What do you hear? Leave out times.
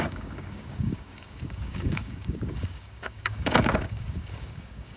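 River stones clacking together as they are picked out of the gravel by hand and dropped into a bucket.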